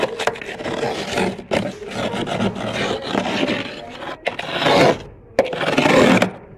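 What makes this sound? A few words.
ice scraping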